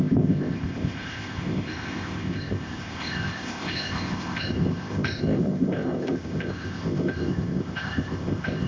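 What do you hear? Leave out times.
Railroad grade-crossing bell ringing with quick repeated strikes while a freight train's diesel locomotives approach.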